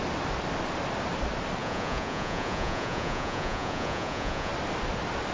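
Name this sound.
waterfall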